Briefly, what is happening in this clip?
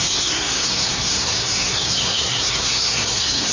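A flock of white-eyes (pleci, Zosterops) chirping and singing without a break, many short high chirps overlapping, over a steady hiss and low hum.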